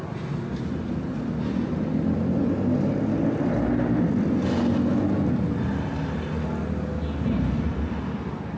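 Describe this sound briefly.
Road traffic.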